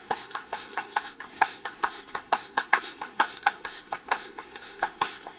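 Hand screwdriver driving a long 6-32 machine screw into a 3D-printed plastic part: a run of light clicks, about four or five a second, as the screw is turned in.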